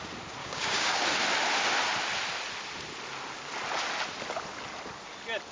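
Ocean surf breaking and washing up the shore, swelling to a loud surge about a second in and then easing. Near the end a child's high voice cries out briefly.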